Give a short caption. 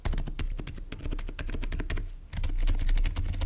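Continuous typing on a mechanical keyboard, a rapid run of key presses.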